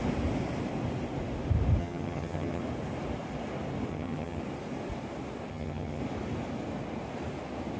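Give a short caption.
Calm sea: small waves washing steadily against the rocks below, a soft rushing that swells and eases.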